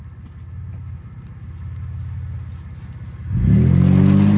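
Off-road vehicle's engine running, then revved hard about three and a half seconds in and held at high revs as the vehicle strains to move.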